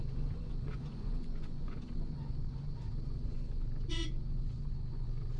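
Mercedes-Benz Actros truck's diesel engine running steadily, heard from inside the cab while driving. About four seconds in, a short horn toot cuts across the engine.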